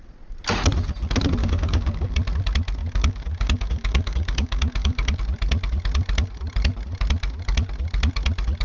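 Harley-Davidson Evolution V-twin engine starting: a low rumble, then it fires and catches about half a second in. It settles into an uneven, loping idle with strong exhaust pulses.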